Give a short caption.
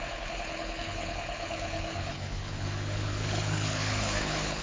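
Diesel city bus engine running loud as the bus pulls away.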